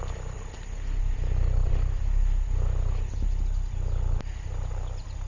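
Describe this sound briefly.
Orange tabby cat purring close up.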